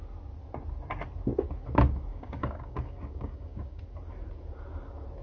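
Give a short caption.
Handling noises: scattered light clicks and knocks as a plastic water bottle is handled over the metal boiler of a model steam engine.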